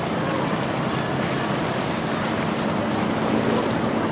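Steady wind noise on the microphone over the wash of sea waves, with a low steady hum underneath.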